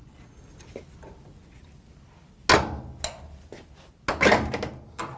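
Putty knife pushed into the seam between a top-load washer's top panel and cabinet to release the top's spring lock: a sharp click nearly two and a half seconds in, then a cluster of clicks and knocks from the lock and the top panel as it is freed.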